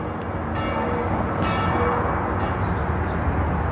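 Church bells ringing in the distance, struck a couple of times with slowly fading tones, over a steady low city rumble.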